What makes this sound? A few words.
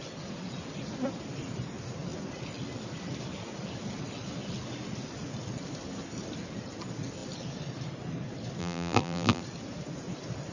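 ambience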